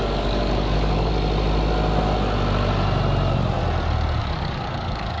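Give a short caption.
An engine running steadily.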